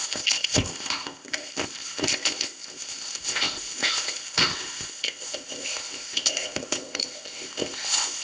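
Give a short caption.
Metal tools and alternator parts clinking and clattering as the alternator is worked on by hand.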